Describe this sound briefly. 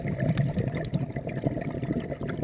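Scuba diver's regulator breathing heard through an underwater camera housing.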